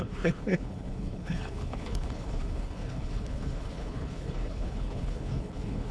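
Steady low rumble of a car's engine and tyres, heard from inside the car as it creeps slowly down a steep street.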